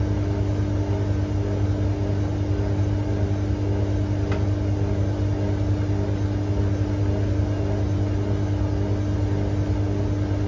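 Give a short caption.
Whirlpool Aqualine AWM1860 washing machine running steadily in its final spin stage: a constant motor hum with a light whir, and two faint ticks.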